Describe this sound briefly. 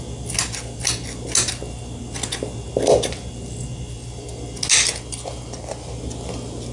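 Scissors snipping irregularly through net fabric, trimming the excess net level with the edge of a taffeta circle skirt.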